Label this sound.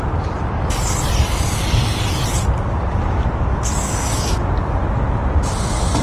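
spray can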